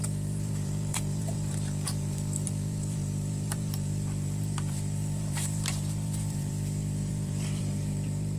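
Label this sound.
hot air station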